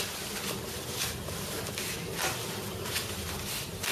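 A few faint, scattered crackles and clicks from a plastic sheet of pressure-sensitive laminate being handled as its release liner is peeled back, the sharpest about two and a half seconds in.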